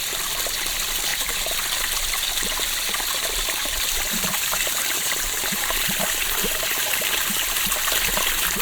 a small lake up the mountain, a natural water source sprinkling out of a stone
soundmap international: social ambiences/ listen to the people in & outdoor topographic field recordings